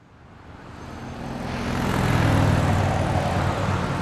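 A vehicle engine running steadily, fading in from silence over the first two seconds or so.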